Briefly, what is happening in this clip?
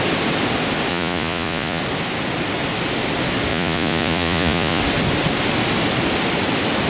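Steady wind: a constant rushing noise of wind through the bushes and across the microphone.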